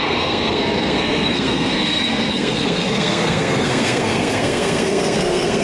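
Boeing 737 airliner's turbofan engines passing overhead in a climb: a steady rush of jet noise with a high whine that slowly falls in pitch.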